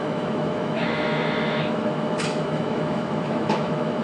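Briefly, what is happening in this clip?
The cabin of a JR Kyushu 811 series electric train, with a steady equipment hum.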